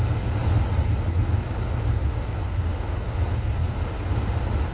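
Steady low rumble of a car driving at road speed, heard from inside the cabin: tyre, road and engine noise.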